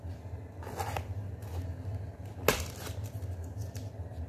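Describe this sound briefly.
Hands tapping, rubbing and scraping on the lid of a cardboard pizza box: scattered taps.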